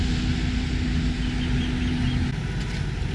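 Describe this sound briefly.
Low, steady engine rumble of a passing ship.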